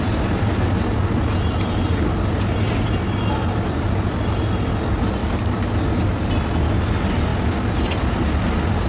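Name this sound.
candy wrapper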